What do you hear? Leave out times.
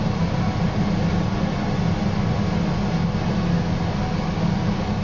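Steady low roar and hiss of a wok over a gas burner.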